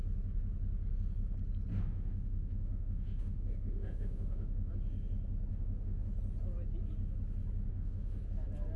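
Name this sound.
engine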